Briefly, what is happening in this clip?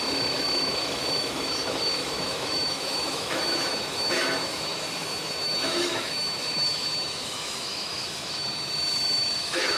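Steam locomotive 3265, a NSW 32 class 4-6-0, running slowly past with its train: a steady hiss of steam.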